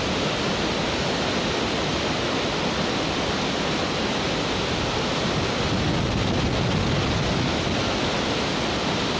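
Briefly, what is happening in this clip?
Large waterfall.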